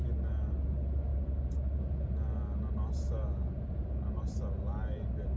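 Steady low road and engine rumble of a car driving on a highway, heard from inside the cabin.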